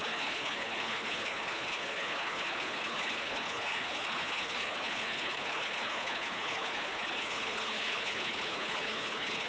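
Motor and propeller of a model motor glider running steadily, heard from a camera mounted on the plane, with loud wind rush over the microphone. A faint low steady hum sits under the noise.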